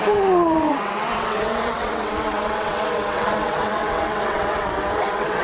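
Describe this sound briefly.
DJI Mavic Pro quadcopter flying low, its four propellers giving a steady whine of several close tones on test flight after a crash.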